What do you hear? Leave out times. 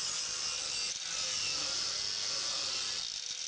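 INGCO angle grinder with a cutoff disc cutting through a steel circular saw blade, its motor tone sagging briefly a few times under load.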